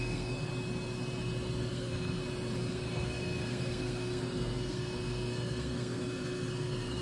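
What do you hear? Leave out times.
Vacuum cleaner running steadily with a hose nozzle held to dusty air conditioner condenser coil fins, sucking the dirt off.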